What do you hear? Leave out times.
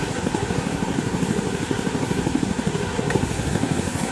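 A small engine running steadily with a fast, even pulse.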